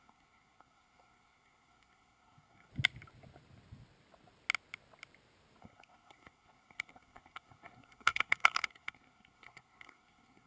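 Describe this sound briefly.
Irregular knocks, clicks and bumps heard through a GoPro's waterproof housing lying under lake ice, muffled as it is underwater.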